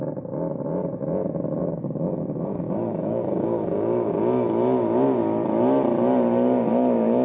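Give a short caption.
Long-tail boat engines running flat out on the river. One boat's engine dies away as it moves off.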